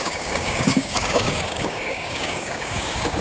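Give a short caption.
Radio-controlled trucks racing on a dirt track: their small motors running and tyres churning over dirt and ramps.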